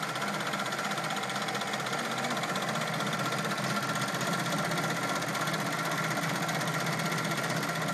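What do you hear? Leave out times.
Brother multi-needle embroidery machine stitching a monogram into a velvet stocking cuff, its needle running steadily up and down at speed with a constant mechanical hum.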